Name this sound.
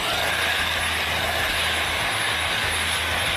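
sanding block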